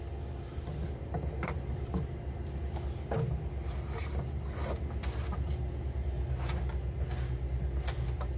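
Plastic union nuts being screwed by hand onto a pool filter tank's PVC plumbing: scattered light clicks and a sharper knock about three seconds in, over a steady low mechanical hum.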